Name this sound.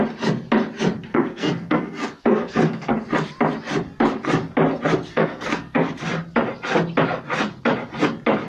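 woodworking tool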